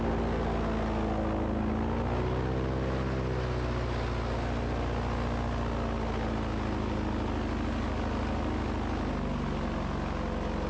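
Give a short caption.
An engine running steadily at a high level, its pitch dipping and rising several times as it is throttled back and up.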